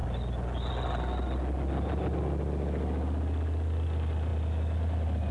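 Leopard 1 tank's V10 diesel engine running steadily under load as the tank drives off, with a rapid clatter from its tracks. A brief high squeal comes a little over half a second in.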